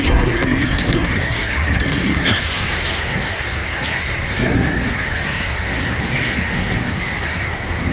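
Common gulls calling in their nesting colony: many harsh, overlapping calls blending into a steady chorus.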